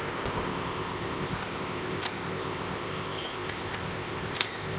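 Canon EF-M 15-45 mm kit lens being twisted onto the bayonet mount of a Canon EOS M50 Mark II body: a few faint small clicks, the last as the lens locks into place, over steady background noise.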